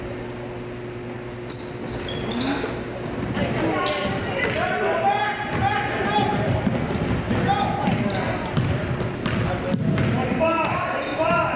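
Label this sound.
basketball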